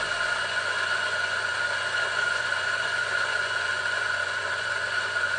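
A professional coffee machine running with a steady whirring hiss and a constant high whine, holding level throughout.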